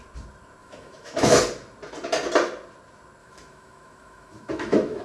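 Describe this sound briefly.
Kitchen work sounds: knocks and clatter of dishes, cutlery and a wooden board being handled.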